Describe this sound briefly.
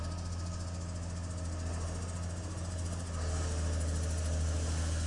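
Diesel engine of a tracked demolition excavator running steadily, with a deep, even hum and a few faint knocks.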